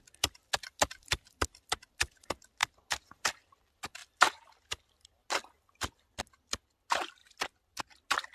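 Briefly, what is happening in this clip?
Large fixed-blade survival knife stabbed point-first into lake ice over and over, chipping out a fishing hole.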